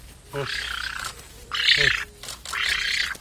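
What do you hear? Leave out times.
Young black-faced spoonbill begging for food.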